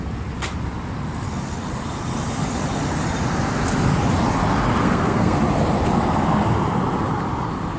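Road traffic: a car passing, its engine and tyre noise swelling over the middle few seconds and easing off near the end.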